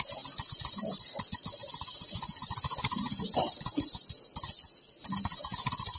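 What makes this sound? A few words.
high-pitched drone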